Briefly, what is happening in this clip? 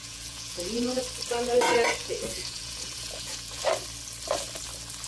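Chorizo and chopped onion frying in oil in a pan: a steady sizzle while a spatula stirs.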